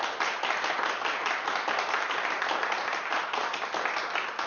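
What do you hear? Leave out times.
A group applauding.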